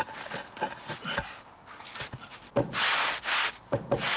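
Concrete paving slab being bedded into sand: gritty scraping of slab and sand in long strokes through the second half, with a few dull knocks from a rubber mallet tapping it down.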